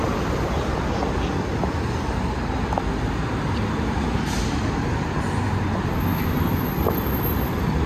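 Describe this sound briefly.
City street ambience: steady traffic noise from a nearby avenue.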